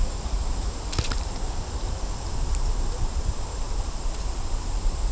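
Insects trilling steadily at a high pitch over a low rumble, with one sharp click about a second in.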